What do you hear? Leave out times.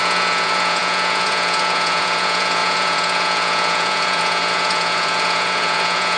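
Film projector running: a steady mechanical whir with several fixed tones that never changes in level.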